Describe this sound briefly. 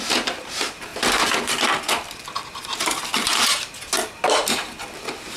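Irregular clicks, clacks and knocks of the HP Deskjet 3510 all-in-one printer's hard plastic body, lid and trays being handled and moved while its packing tape is taken off.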